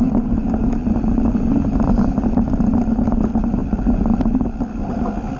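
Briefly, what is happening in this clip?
Mountain bike riding fast down a rooty dirt trail: a steady rushing of wind and tyres on the camera microphone, broken by frequent clattering knocks and rattles as the bike goes over roots and rocks.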